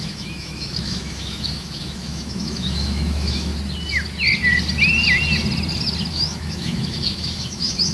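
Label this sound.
bird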